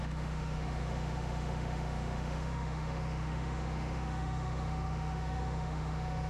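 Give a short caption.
Log splitter's engine running steadily under load while its hydraulic ram splits maple rounds against the wedge.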